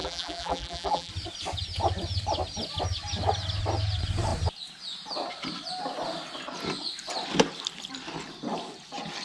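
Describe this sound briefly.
Chickens clucking on and off over a steady high-pitched hiss.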